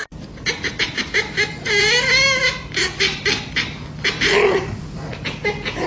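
Domestic cat vocalizing: one wavering, drawn-out cry about one and a half seconds in, among a run of short, quick sounds.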